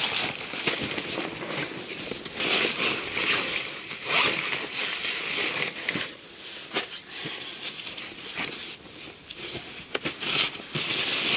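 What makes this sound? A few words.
backpack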